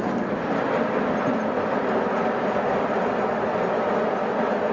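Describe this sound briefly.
Quarter-scale miniature railroad train rolling along the track, heard from aboard an open passenger car: a steady running rumble of wheels on rail.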